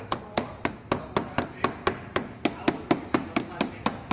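Soft rubber mallet rapidly tapping a thin dimpled-metal exhaust heat shield under a BMW E92 M3, about four or five blows a second, knocking the shield up flush with the floorpan.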